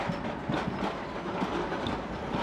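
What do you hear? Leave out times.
Tram wheels clattering over rail joints and points.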